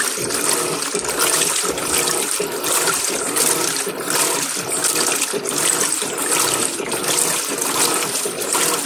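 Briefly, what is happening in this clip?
Water and clothes sloshing and churning in the drum of an Electrolux 15 kg top-loading washing machine as its agitator works the load during the wash cycle; a steady, irregular swishing.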